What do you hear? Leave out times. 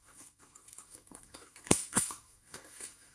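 Plastic clicks and knocks from a Dyson DC40 vacuum's motor housing being handled and turned over during reassembly.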